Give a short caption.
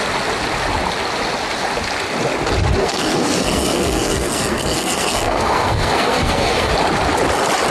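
Sea surf washing and surging against a rocky shoreline: a steady rushing wash that swells and eases, with a few short knocks in it.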